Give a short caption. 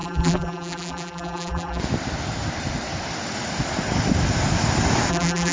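Ocean surf breaking and washing on a rocky shore: a steady rushing hiss.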